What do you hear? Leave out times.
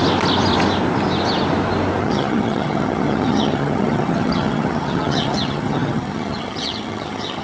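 Class 37 diesel locomotive's English Electric V12 engine running as the locomotive approaches slowly.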